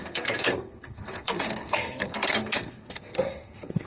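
Metal trailer-hitch hardware clinking and rattling: a cluster of quick clicks and jingles in the first second, then a longer run of them from about one and a half to three seconds in.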